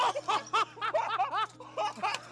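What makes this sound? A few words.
laughter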